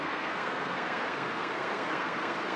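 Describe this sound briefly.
Steady roar of heavy city road traffic.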